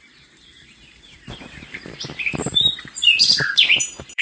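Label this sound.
songbird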